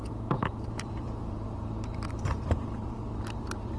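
Metal tool handling as a 5/16 in socket is fitted to a cordless drill: one sharp click about half a second in, then a couple of light knocks, over a steady low hum.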